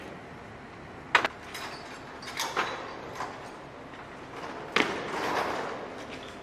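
Sharp metal clanks and clicks of munitions-handling gear as a missile is worked on its loading trailer. A handful of knocks, the loudest about one and a half seconds in and about five seconds in, the last followed by about a second of softer rushing noise.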